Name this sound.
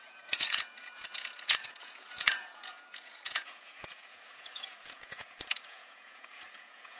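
drill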